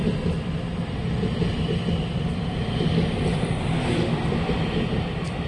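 Taiwan Railway EMU900 electric multiple unit pulling out of the station alongside the platform: a steady, loud running rumble of wheels on rail with a faint hum from the drive.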